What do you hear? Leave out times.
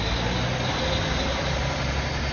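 A boat's engine running steadily while the boat is under way on the river, over a steady rushing noise.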